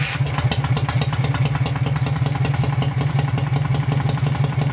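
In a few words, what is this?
motorcycle engine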